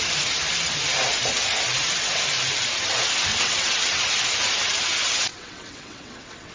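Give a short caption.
Lamb kofta patties sizzling in hot oil in a frying pan, a steady loud hiss.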